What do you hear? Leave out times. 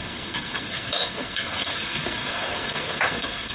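Cumin seeds sizzling in hot ghee in a stainless steel pan, a steady frying hiss as the seeds begin to splutter, with a few short sharp clicks over it.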